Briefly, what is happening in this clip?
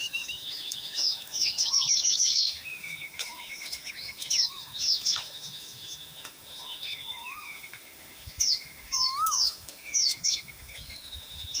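Several birds chirping and calling: quick high trills and chirps with some longer whistled notes.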